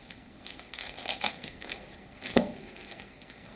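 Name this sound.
kitten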